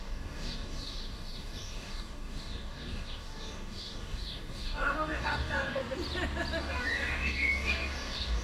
Via Leone Amici, Serra De Conti AN, Italia - vicolo cieco con gatto
Scendendo le scale di un vicolo cieco, passando sotto un porticato semi-chiuso che finisce in una piccola piazza dove ad aspettare c'è un gatto.
(Binaural: Dpa4060 into Shure FP24 into Sony PCM-D100)